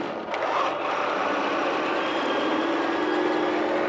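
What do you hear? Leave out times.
Homebuilt wooden 1:16 remote-control Maus tank with a Heng Long 5.3 system, running: the unit's simulated tank engine sound mixed with the whine of its drive gearing and the clatter of its tracks on concrete.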